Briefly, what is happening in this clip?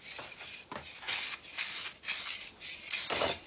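Aerosol spray-paint can spraying, in short hissing bursts and longer passes.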